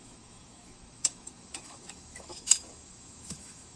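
Half a dozen sharp, separate metal clicks and clinks as a socket ratchet undoes the blade bolt on a mower deck and the loosened bolt and blade hardware come free; the loudest clink falls a little past halfway.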